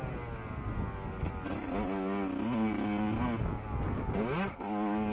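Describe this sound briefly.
Yamaha YZ125 two-stroke dirt bike engine under load, its revs rising and falling as the throttle is worked.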